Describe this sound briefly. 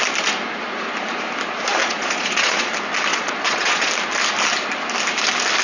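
Clear plastic bag crinkling and rustling as it is handled and cut open with scissors, in repeated bursts.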